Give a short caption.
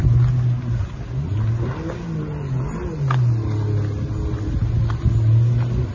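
A low motor hum that wavers up and down in pitch, with wind buffeting the microphone.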